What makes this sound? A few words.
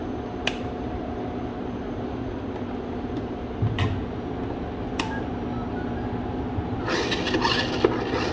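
toy car motor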